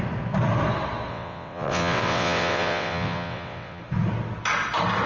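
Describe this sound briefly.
A racquetball rally.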